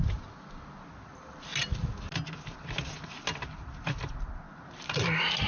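Hand screwdriver and metal mounting bracket clicking and knocking as screws are driven into the side of a 2-DIN car radio in its plastic dash holder, with a louder clatter and scrape about four and a half seconds in.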